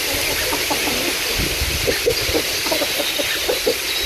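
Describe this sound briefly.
Hens clucking softly in short single notes over a steady outdoor hiss.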